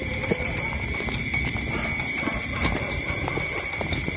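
Three-week-old puppy suckling at its mother's teat: quick, irregular wet clicks and smacks, with a faint steady high whine underneath.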